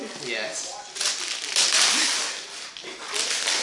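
Gift wrap tearing and rustling as a wrapped cardboard box is pulled open, with a sudden loud rip a little under two seconds in, over quiet talk.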